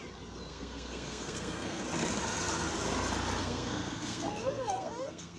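A road vehicle passing close by, a rushing noise with a low rumble that swells to a peak in the middle and fades away. A sharp click comes at the very start, and a brief high wavering whine near the end.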